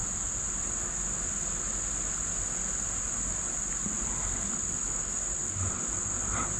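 Insects trilling in a continuous high-pitched chorus that holds steady without a break.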